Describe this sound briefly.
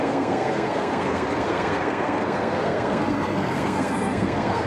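Mixed freight cars of a CSX manifest train (boxcars, tank cars, centerbeam lumber flats) rolling past on the nearest track: a loud, steady rumble of steel wheels on rail that does not let up.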